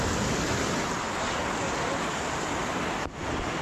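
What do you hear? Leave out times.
Sea surf washing and breaking against jetty rocks, a steady rushing noise, mixed with wind on the microphone.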